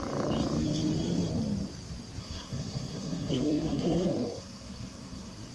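Domestic cat growling low while guarding a caught mouse: two long, wavering growls, the second stopping about three-quarters of the way through, a warning to another cat coming near its prey.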